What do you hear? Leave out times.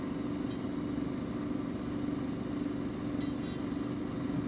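Engine idling steadily with a constant low drone.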